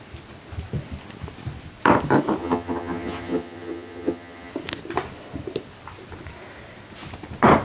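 Six-week-old puppies playing among toys: light scuffling and patter of paws and toys, with a sharp clatter about two seconds in followed by a run of smaller knocks, and another, louder clatter near the end.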